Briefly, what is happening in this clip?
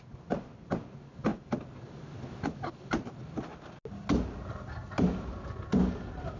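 A knife or machete chopping into a palm trunk.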